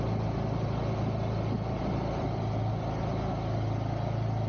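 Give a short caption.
Wilcraft amphibious vehicle's engine running steadily under way on open water: an even, unchanging drone with several steady tones over a wash of noise.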